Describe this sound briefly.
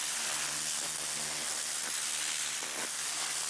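High-pressure water jet blasting into garden soil, loosening the dirt and washing out weeds, with an engine running steadily underneath.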